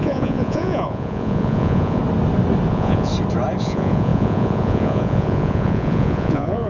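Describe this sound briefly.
Steady road and tyre noise with wind from a 1991 Buick Reatta roadster driving at road speed, its 3.8-litre V6 running under the rumble.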